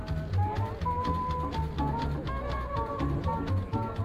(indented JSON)
{
  "title": "Old Town Square, Praha, Czechia - (96 BI) Jazz band",
  "date": "2017-01-29 11:50:00",
  "description": "Binaural recording of a jazz band on an Old Town square.\nRecorded with Soundman OKM + Zoom H2n",
  "latitude": "50.09",
  "longitude": "14.42",
  "altitude": "204",
  "timezone": "Europe/Prague"
}